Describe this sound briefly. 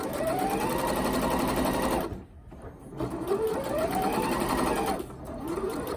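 Janome 1030MX computerized sewing machine stitching a zipper into fabric in three short runs.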